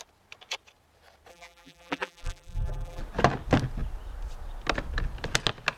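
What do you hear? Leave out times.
Small clicks, taps and knocks of wiring and a solar charge controller being handled and connected to the terminals of two 6-volt batteries wired in series.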